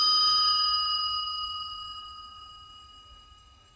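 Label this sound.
telephone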